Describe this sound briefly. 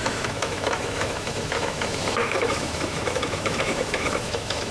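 Small, scattered clicks and ticks of the screws being undone and handled on the factory headlight bezel of a BMW R1250GS, with a few sharper clicks among them.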